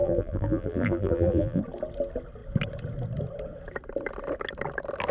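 Underwater sound picked up by a camera held below the surface: muffled water movement with many small crackling clicks and a steady, wavering hum.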